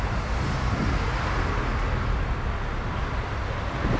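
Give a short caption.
Road traffic passing on a city street, with cars and a double-decker bus: a steady rumble of engines and tyres.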